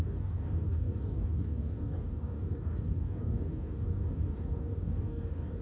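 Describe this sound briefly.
Cabin noise inside an Airbus A319-132 on approach with the flaps extended: the steady deep rumble of its IAE V2500 engines and the air rushing past.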